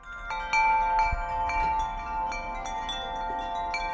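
Tubular metal wind chime ringing, its tubes struck two or three times a second, the several notes ringing on and overlapping.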